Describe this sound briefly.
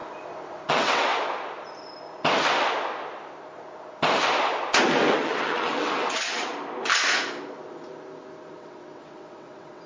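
Rifle shots at an outdoor range.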